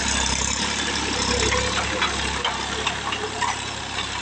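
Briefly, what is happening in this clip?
Massey Ferguson 9500 tractor's diesel engine running steadily under load as it drags a rear implement through loose soil.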